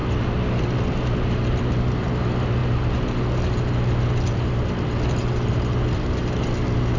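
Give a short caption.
Off-road go-kart engine running steadily as the kart drives along a dirt road, heard from on board. The pitch holds even, with no revving up or down.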